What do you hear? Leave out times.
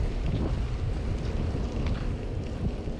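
Wind buffeting the microphone of a chest-mounted GoPro Hero 9 on a moving bicycle, a steady low rumble with a few faint clicks mixed in.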